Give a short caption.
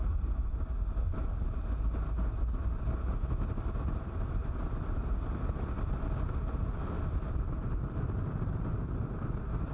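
A moving road vehicle's steady road and engine noise, with wind rushing over the microphone at the open side window. A deep, even rumble dominates throughout.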